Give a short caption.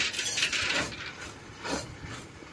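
Irregular scrapes, rubs and knocks from workers handling the mooring ropes and steel loading ramp of a barge against a canal bank.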